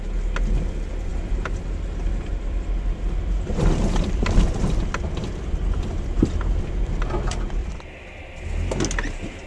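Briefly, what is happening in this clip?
Vehicle driving slowly along a rough dirt track: a steady low engine and road rumble.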